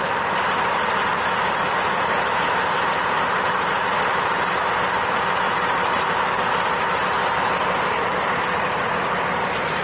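Fire truck's diesel engine idling steadily close by: a constant loud engine noise with a steady, even hum.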